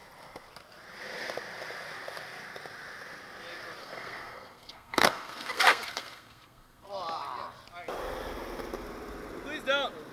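Skateboard wheels roll on concrete. About four and a half seconds in, the rider bails a fakey big spin and the board and his body hit the concrete with two loud cracks less than a second apart. Voices follow near the end.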